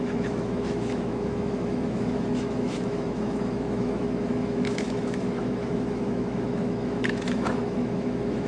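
Leeks being peeled by hand: a few short, crisp snaps and crackles as the outer layers are torn off, over a steady hum.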